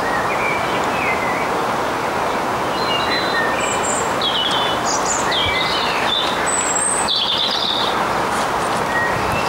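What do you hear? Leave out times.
Small birds chirping, with many short high calls scattered over a steady background hiss of outdoor ambience.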